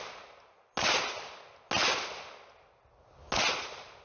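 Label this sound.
pistol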